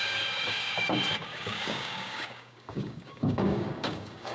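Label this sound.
caulking gun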